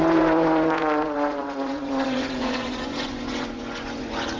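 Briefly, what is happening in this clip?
Pitts Special S2S aerobatic biplane's piston engine and propeller in display flight, its note sinking and rising over and over as it climbs, dives and tumbles.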